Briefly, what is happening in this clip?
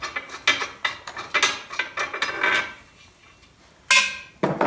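Loose bolt, nut and washers clinking against the steel base of an engine hoist as they are taken off by hand: a quick run of light metallic clicks.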